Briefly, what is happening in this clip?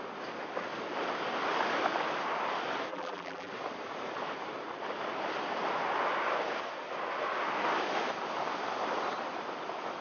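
Wind rushing over the onboard camera microphone of a Multiplex EasyStar RC plane, swelling and fading as it glides.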